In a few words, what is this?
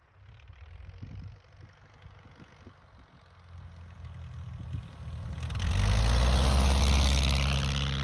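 airplane engine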